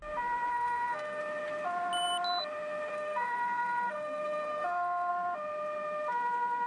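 Ambulance siren sounding a stepped hi-lo pattern, each note held just under a second, switching back and forth between pitches. It starts abruptly just after the opening and cuts off sharply near the end.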